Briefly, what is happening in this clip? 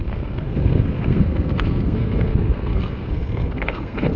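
Wind buffeting the microphone as a mountain bike rolls fast down a dirt singletrack, with tyre rumble and brief rattles over bumps.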